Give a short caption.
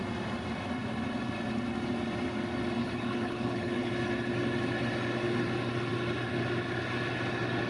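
Case IH 2166 Axial-Flow combine running as it harvests corn.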